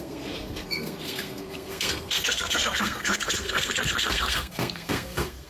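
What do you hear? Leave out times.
A person walking up an indoor staircase: irregular footsteps with scratchy rustling from the phone being handled.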